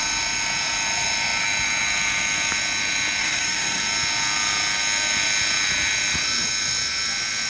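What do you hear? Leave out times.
Brass HOn3 model GE 50-ton diesel locomotive running under power: the whine of its can motor and heavily reduced gearing driving through universal joints, with its wheels rolling on the rails.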